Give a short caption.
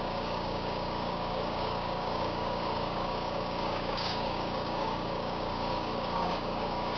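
Bulk-bag filling equipment running steadily as sawdust is fed into the bag: an even machine hum with several held tones over a constant hiss.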